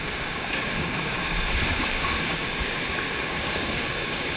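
Steady rushing of a mountain stream pouring down a small waterfall through a rock chute into a pool, with a few brief low bumps about one and a half seconds in.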